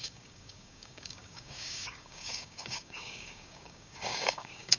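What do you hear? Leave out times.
Someone eating with a spoon: chewing and a spoon clicking against a bowl, in short, irregular sounds separated by gaps.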